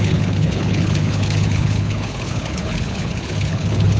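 Inside a car driving in rain: a steady low engine and road drone, with rain striking the windshield as a scatter of small ticks over it. The drone eases off about two seconds in and rises again near the end.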